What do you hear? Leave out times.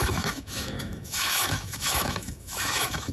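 Cardboard trading cards being slid one by one off a handheld stack, giving soft papery swishes with a few sharp clicks.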